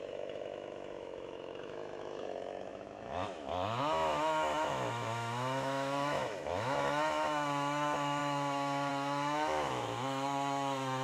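Chainsaw running quietly at first, then revved up about three seconds in and held at high speed while cutting up a storm-felled tree trunk. Its pitch drops briefly and comes back up several times.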